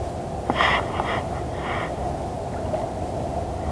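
A man's short breathy gasps, a few of them between about one and two seconds in, over a steady low background rumble.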